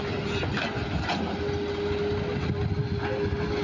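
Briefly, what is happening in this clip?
Hitachi hydraulic excavator's diesel engine running under load while it digs.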